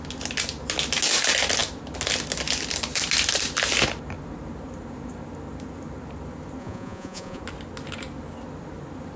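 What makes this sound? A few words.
plastic packaging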